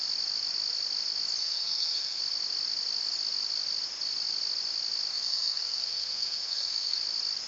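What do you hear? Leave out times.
A chorus of night insects.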